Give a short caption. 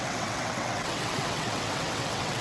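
A small rocky stream running over stones and little cascades: a steady rush of water.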